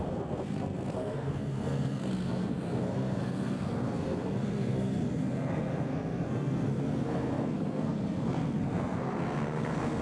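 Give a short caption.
Several small motorcycle engines, Honda Groms and pit bikes, revving up and down over and over as riders pull wheelies, their pitches overlapping and crossing.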